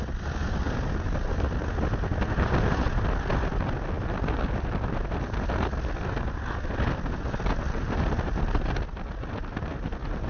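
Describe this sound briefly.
Wind rushing over a small camera's microphone taped to the bonnet of a moving VW Beetle, over a low road rumble.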